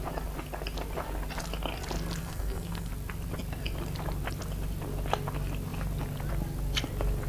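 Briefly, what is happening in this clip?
Close-miked eating sounds: wet chewing and lip smacks of rice and egg curry, with squishing as fingers mix the rice and curry on a steel plate.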